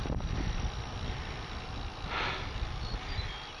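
Wind rushing over the microphone and low road rumble from a bicycle being ridden along a paved road, with one sharp click about a third of a second in.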